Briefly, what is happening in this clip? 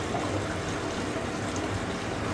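Water running steadily into a Hoover A3394 Electron washing machine as it fills for its third rinse.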